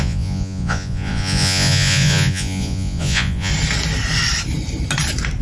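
Opinel knife blade rubbed back and forth flat on a wet AliExpress 3000-grit diamond-ceramic sharpening stone: a soft gritty scraping in uneven strokes of about a second, with a few light clicks.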